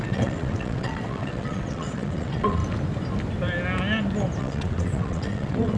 Un matin dans le Finistère sud.